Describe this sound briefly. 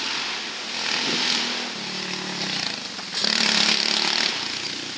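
Off-road buggy's engine revving up and down as it is driven hard on a dirt track, with tyres throwing dirt.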